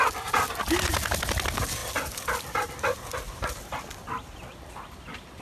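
A Dogo Argentino panting, a fast run of short breaths about a second in, then softer, more scattered breaths.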